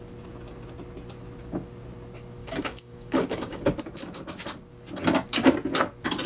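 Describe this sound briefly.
Irregular small metallic clicks, taps and scrapes of hands and tools working a brake line fitting into a brake master cylinder.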